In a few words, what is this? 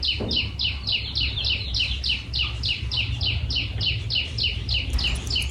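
wristwatch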